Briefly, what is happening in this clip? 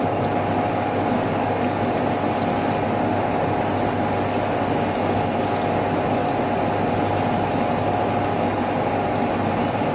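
Ward 3A capstan lathe running while it drills deep into a bush, with coolant pouring over the drill: a steady whine over an even liquid hiss.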